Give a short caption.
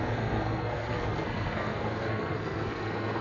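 Denel Rooivalk attack helicopter in flight: steady rotor and turbine noise with a constant low hum.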